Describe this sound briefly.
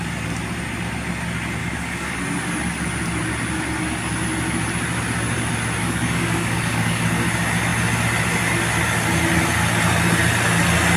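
Large farm tractor's diesel engine running steadily under load, with a loaded truck's engine behind it, growing steadily louder as the tractor approaches.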